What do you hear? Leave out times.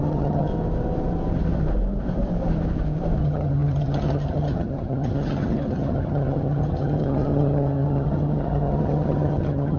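Mitsubishi Lancer Evolution IX rally car's turbocharged four-cylinder engine heard from inside the cabin under hard acceleration: the revs climb again and again and drop back at each gear change.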